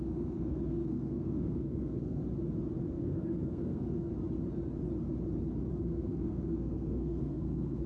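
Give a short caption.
Steady low drone inside the cabin of a Boeing 737-700 during its descent on approach: the CFM56-7B jet engines and the rushing airflow, unchanging throughout.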